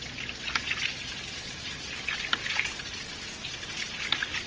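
Water splashing and trickling out of a half-inch hydraulic ram pump's waste valve as it is held open, bleeding trapped air out of the drive pipe so the pump can start cycling on its own. A few sharp ticks stand out from the steady splashing.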